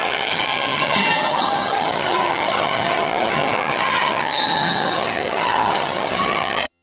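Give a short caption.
Spectators' voices and calls in a gymnasium, with a basketball dribbled on the hardwood court.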